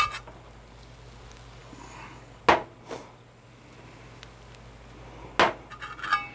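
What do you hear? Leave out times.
Metal spatula and scraper striking and scraping the steel cooktop of a Blackstone gas griddle in sharp, irregular clanks as bacon and eggs are chopped and turned, over a faint steady sizzle.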